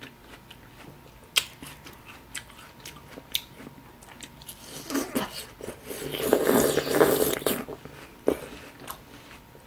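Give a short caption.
Watermelon being bitten and chewed close to the microphone: faint wet mouth clicks scattered throughout.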